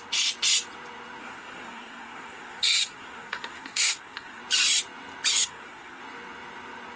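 Short spurts of hissing from an aerosol can of carburetor cleaner sprayed into a snowmobile carburetor's fuel line fittings to flush out dirt: three quick bursts at the start, then four more spread over the next few seconds.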